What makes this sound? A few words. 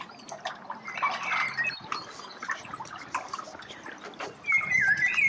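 songbird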